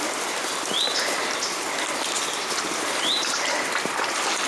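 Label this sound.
bird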